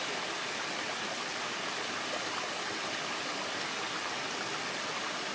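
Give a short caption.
Shallow forest stream flowing over rocks: a steady, unbroken rush of water, bright and hissy, with little deep rumble.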